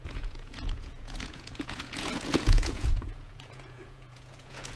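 Plastic packaging crinkling and rustling in irregular handfuls as a boxed cosplay helmet is unwrapped and handled, with a couple of dull bumps about two and a half to three seconds in.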